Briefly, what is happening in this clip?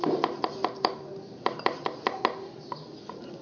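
Knives chopping on round wooden chopping boards: a cleaver on pork and a knife mincing garlic cloves.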